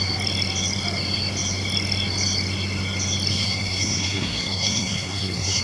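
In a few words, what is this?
crickets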